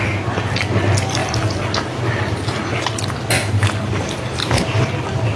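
Close-miked eating by hand: chewing and fingers mashing rice with curry on a banana leaf, a string of irregular short wet clicks and smacks over a steady low hum.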